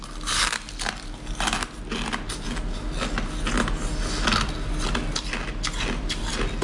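Crushed ice, a clump of small frozen-together pellets, crunching as it is bitten and chewed close to the microphone: a dense run of irregular sharp crunches.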